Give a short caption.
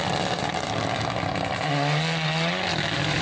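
Rally cars at full throttle on a wet gravel stage: the engine revs climb and break off again and again at gear changes, with the hiss of tyres throwing wet gravel and water. The first car is a white Ford Escort.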